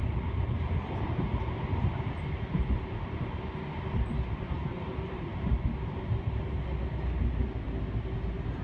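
Tram running along its rails, heard from inside the car: a steady low rumble of wheels and running gear, with a faint steady hum.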